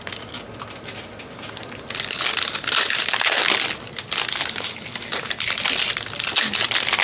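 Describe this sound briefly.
Trading-card pack wrappers crinkling and tearing as packs are ripped open and the cards handled. The crackling comes in irregular bursts with short pauses.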